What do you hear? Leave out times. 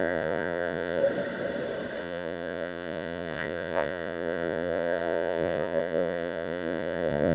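Scuba diver breathing through a regulator underwater.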